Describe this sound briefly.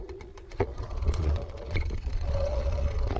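Mountain bike clattering over a rocky singletrack descent, with frequent sharp knocks and rattles from the bike and wheels. Wind rumbles on the camera microphone underneath.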